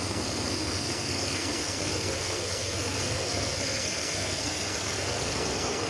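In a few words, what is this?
train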